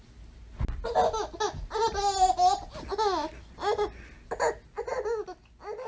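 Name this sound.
baby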